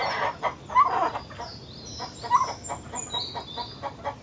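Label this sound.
rooster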